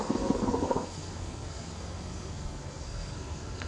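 Hookah water bubbling as smoke is drawn through it, stopping about a second in. After that only a faint steady background hiss with a thin high tone remains.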